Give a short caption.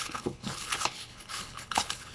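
Paper envelope being handled.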